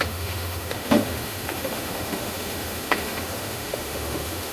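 Meat frying and sizzling in ghee on high heat in an aluminium pot, stirred with a wooden spatula, with a few knocks of the spatula against the pot, about a second and three seconds in.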